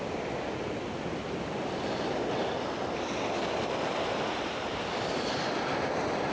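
Sea surf washing on a sandy beach, a steady rushing that swells about halfway through and again near the end, with wind rumbling on the microphone.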